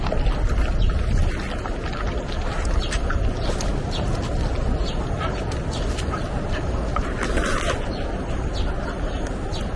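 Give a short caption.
Dogs chewing jerky and sniffing at the concrete, heard as faint scattered clicks and snuffles over a low steady rumble.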